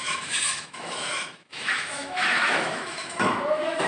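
Steel plastering trowel scraping wet cement mortar on a hawk and a rendered concrete surface, in a few scraping strokes, the loudest about two and a half seconds in.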